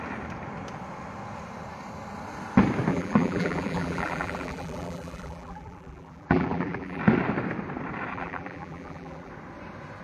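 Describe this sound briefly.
Aerial firework shells bursting in a fireworks display.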